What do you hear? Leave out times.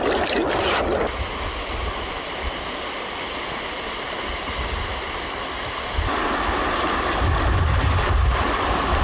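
River water flowing and lapping around a canoe.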